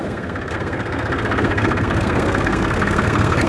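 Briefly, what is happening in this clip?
Massey Ferguson 241 tractor's three-cylinder diesel engine running steadily while the tractor drives in top gear.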